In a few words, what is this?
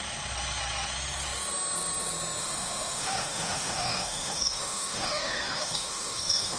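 drill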